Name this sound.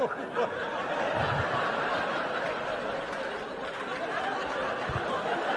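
audience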